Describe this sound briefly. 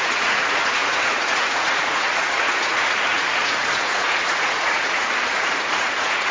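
Sustained applause from a large audience in a hall. It sets in all at once.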